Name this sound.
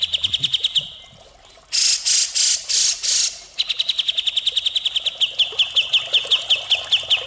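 bulbul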